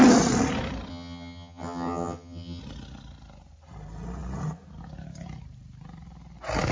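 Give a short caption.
Tiger roaring and growling in a string of separate calls, each starting and stopping abruptly.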